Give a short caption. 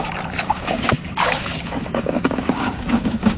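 Water sloshing and splashing in irregular bursts as a person wades waist-deep through shallow water and handles a plastic bucket, with a couple of sharp knocks among them. A low steady hum runs underneath.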